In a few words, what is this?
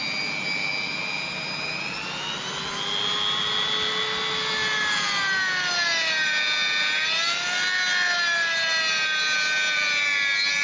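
rotary tool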